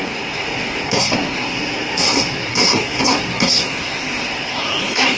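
Metal spatula scraping and knocking against a metal wok as fried noodles are tossed and stirred: about seven irregular clinks and scrapes, the loudest two a little after four and a half seconds in.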